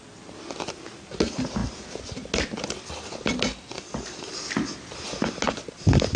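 Handling noise from the recording device being moved and repositioned: scattered clicks and knocks with faint rustling between them, and a louder cluster of knocks near the end.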